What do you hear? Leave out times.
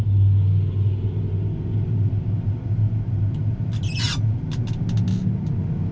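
John Deere S790 combine driving at road speed, heard inside the cab: a steady low drone of engine and road noise.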